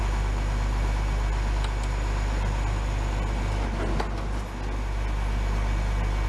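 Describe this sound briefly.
Rear-loading garbage truck, a 2017 Dennis Elite 2 with an Olympus body, running steadily on its diesel engine while its hydraulic bin lifter empties large wheelie bins into the hopper. There are several knocks and a few short steady tones as the bins are lifted and tipped.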